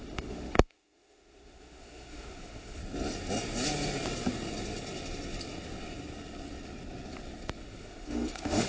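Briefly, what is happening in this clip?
Kawasaki KX85's single-cylinder two-stroke engine running under load and revving up and down, with scattered knocks from the bike over rough ground.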